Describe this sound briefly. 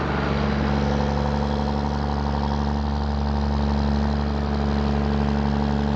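John Deere 9520 four-wheel-drive tractor's six-cylinder diesel engine running steadily under load as the tractor pushes and packs chopped silage into a pile.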